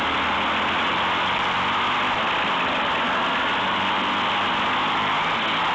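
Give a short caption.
On-board engine of a dirt-track racing kart (602/652 class) at racing speed, loud and steady throughout, with a dense rushing noise over it.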